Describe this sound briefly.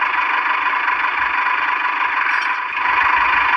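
Small electric motor and gearbox of a homemade toy tractor whirring steadily as it pulls a plow through sand.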